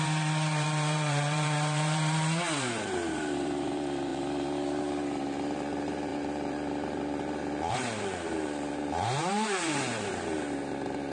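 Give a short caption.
Tuned Oleo-Mac GSH 560 two-stroke chainsaw, fitted with a Hecht 958 cylinder and a reworked exhaust.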